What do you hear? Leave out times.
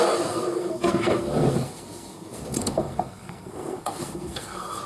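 Hair dryer running steadily, a constant rush of air with a low hum, used to dry fresh acrylic paint.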